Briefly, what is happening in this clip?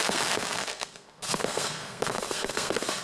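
Fireworks display.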